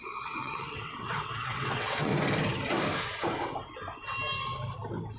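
Street traffic noise from outside, swelling to its loudest about two seconds in and then easing off.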